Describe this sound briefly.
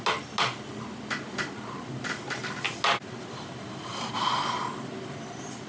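Light clicks and taps of hands and a dumpling wrapper against a metal pan as a dumpling is filled and pleated.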